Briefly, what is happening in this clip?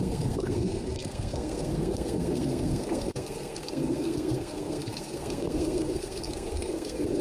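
Underwater sound picked up by a submerged camera while snorkeling.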